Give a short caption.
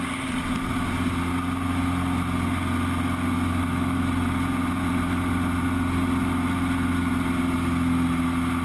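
Extra 200's four-cylinder Lycoming engine and propeller running steadily in flight, heard from inside the cockpit.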